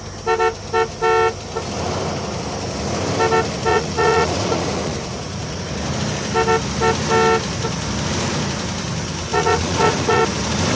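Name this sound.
car horn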